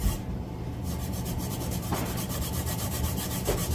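Gloved fingers rubbing back and forth over a glitter-coated tumbler, a continuous scratchy rubbing that burnishes the loose glitter flat. A steady low hum runs under it.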